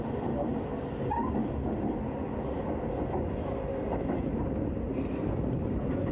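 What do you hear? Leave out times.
A Hokuso Railway 9000 series electric train running at speed, heard from inside the passenger car: steady wheel-on-rail and running noise.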